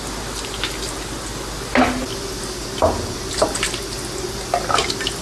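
Soup being ladled from a pot into a bowl: broth dripping and splashing, the two loudest drops about two and three seconds in.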